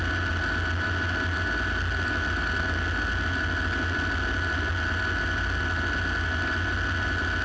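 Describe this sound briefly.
Light turbine helicopter in cruising flight, heard from inside the cockpit: a steady high turbine whine over a low, unbroken drone from the engine and rotor.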